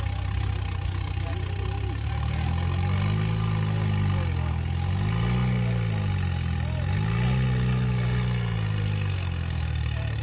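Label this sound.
engine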